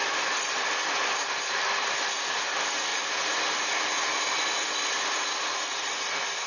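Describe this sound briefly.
Band saw running and cutting through walnut along a curved line.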